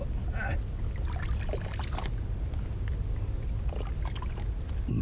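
Small splashes and trickling of river water as hands and a rag are dipped and worked at the water's edge, in scattered bursts, with a short louder thump near the end. A low wind rumble on the microphone runs underneath.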